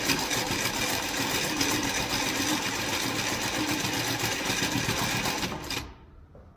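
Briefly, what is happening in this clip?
Juita JT20U-63Z industrial zigzag sewing machine stitching through fabric at a steady fast speed.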